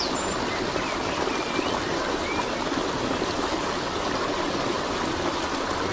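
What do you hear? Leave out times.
Steady rushing of running water, like a stream, with birds chirping and trilling in short high calls at intervals.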